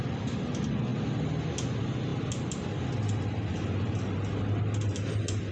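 Inside a moving city bus: the engine and drivetrain give a steady low hum over road noise, with short clicks and rattles from the cabin scattered throughout.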